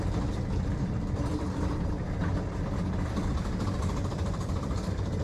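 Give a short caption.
Small mountain monorail car's engine running steadily as the car crawls along its rail, heard from on board.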